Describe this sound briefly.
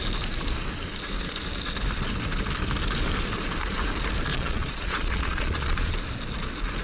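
Mountain bike riding fast down a frozen, frosty dirt trail: wind rushing over the camera microphone and tyres rumbling over the hard ground, with frequent clicks and rattles from the 29er steel hardtail.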